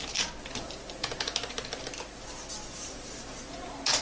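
Typing on a computer keyboard: irregular keystroke clicks, with one louder key strike near the end.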